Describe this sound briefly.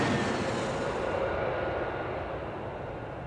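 Airbus A320-family jet airliner passing low overhead on final approach with its gear down.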